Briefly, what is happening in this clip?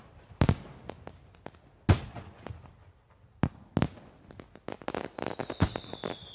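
Fireworks display: a run of sharp bangs from shells bursting, with crackling in between.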